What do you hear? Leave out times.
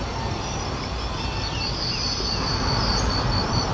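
Insects chirping: a high, pulsing trill that goes on steadily over a faint background hiss.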